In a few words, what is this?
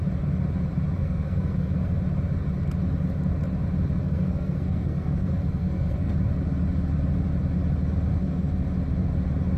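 ship engine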